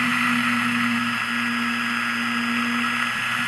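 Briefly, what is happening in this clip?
RC model airplane's motor and propeller running in flight, heard from a camera mounted on the plane: a steady drone and whine over rushing wind.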